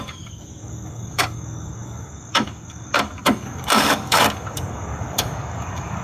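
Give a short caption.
Cordless impact driver with a 13 mm socket running in short bursts as it backs out the radiator bolts.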